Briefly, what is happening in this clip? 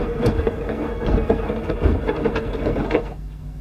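AEG 8000 Series Lavamat front-loading washing machine tumbling a small load.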